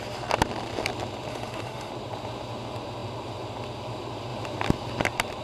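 Steady low mechanical hum, with a few sharp clicks and knocks: a pair about half a second and a second in, and a cluster near the end, from the handheld camera being moved and handled.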